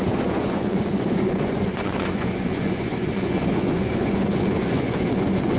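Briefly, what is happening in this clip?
BMW R1100RS flat-twin boxer engine running as the motorcycle rides on, mixed with heavy wind rush on the onboard microphone.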